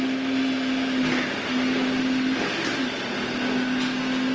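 Pickup truck towing a twin-axle cattle trailer forward against the trailer's applied handbrake, a test of its freshly adjusted drum brakes. It makes a steady drone that breaks off briefly twice near the middle.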